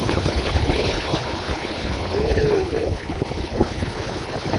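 Strong wind buffeting the microphone over the rush of breaking waves and churning wake at a sailing catamaran's stern, with a short faint whine near the middle.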